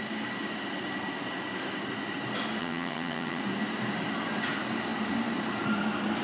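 Interior of a Toronto Rocket subway car running between stations: a steady rumble of wheels and traction equipment with a faint high steady whine. A few light clicks come through, and the noise grows slightly louder near the end.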